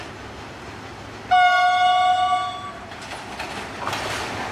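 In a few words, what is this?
train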